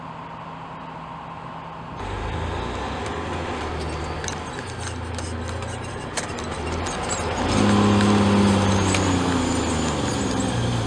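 Western Star 6900XD dump truck's diesel engine running with the engine retarder on, holding the truck back on a steep downgrade. It is fairly quiet at first, grows much louder about two seconds in, and is loudest over the last four seconds.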